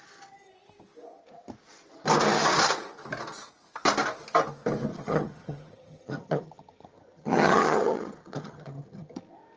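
Hands working at a wooden-framed, glass-sided dough prover cabinet: two loud, harsh noises of about a second each, about two and a half and seven and a half seconds in, with a few knocks and clatters between.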